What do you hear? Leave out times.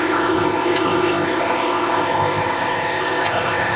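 Bandsaw running steadily, a continuous hum with a held whine over it.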